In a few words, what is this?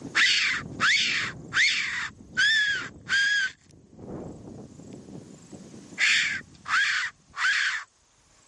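fox whistle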